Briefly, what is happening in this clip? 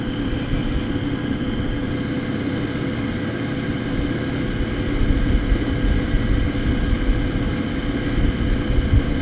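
Diamond wheel of a cabbing machine running wet while it grinds a dichroic fused-glass cabochon held on a dop stick: a steady motor hum with a rough grinding noise.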